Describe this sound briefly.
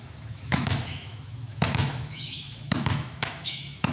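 Balls bouncing on a concrete floor.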